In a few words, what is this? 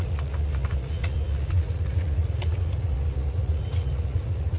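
ambience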